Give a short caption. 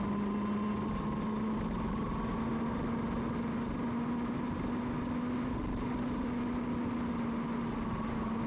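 Mini ROK kart's 60cc two-stroke engine at racing speed, heard from on board.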